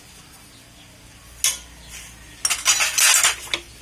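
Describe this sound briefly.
Light metallic clinks.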